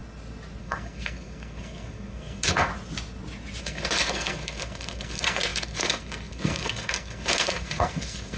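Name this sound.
spatula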